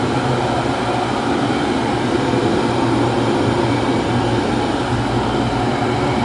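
Bosch stainless-steel electric kettle heating water, a steady hiss and rumble. It stays on instead of cutting out seconds after switching on, now that the steam-operated cut-off strips have been adjusted.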